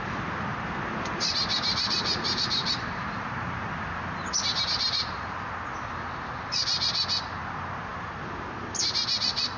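Carolina chickadee giving its chick-a-dee call: short bouts of rapid, buzzy high notes, some opened by a thin note sliding down, repeated about every two and a half seconds, five times, the last starting near the end. A faint steady hiss lies underneath.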